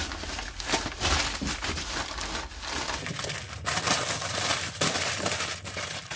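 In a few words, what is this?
newspaper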